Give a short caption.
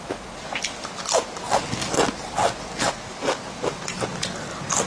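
Crispy guoba (fried rice-crust chips) being bitten and chewed close to the microphone, with a run of sharp, irregular crunches.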